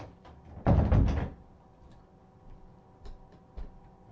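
A door shutting with a single thud about a second in, followed by a few faint clicks. A kitten starts to meow at the very end.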